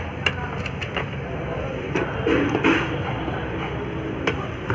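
Screwdriver working the screws of a mixer grinder's plastic base, giving several short sharp clicks and scrapes over a steady background hiss.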